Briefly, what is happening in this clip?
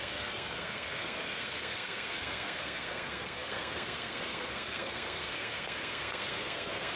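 Steam locomotive 3237, a C32-class 4-6-0, hauling a passenger train past, with steam hissing and the train's sound growing louder as it comes closer.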